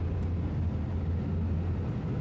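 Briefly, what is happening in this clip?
Steady cabin noise inside an Airbus A320 airliner: a constant low hum under an even rushing drone, unchanging throughout.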